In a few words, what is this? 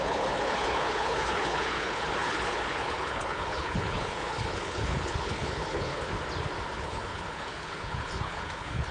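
outdoor ambience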